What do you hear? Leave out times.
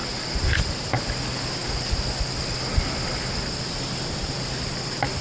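Insect chorus, a steady high trill, with a few sharp clicks and low bumps scattered through.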